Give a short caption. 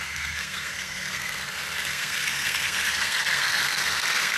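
Battery-powered Plarail E5 series Shinkansen Hayabusa toy train running on plastic track.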